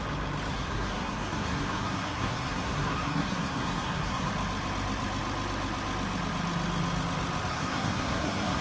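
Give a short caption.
Massey Ferguson 6190 tractor's six-cylinder diesel engine idling steadily.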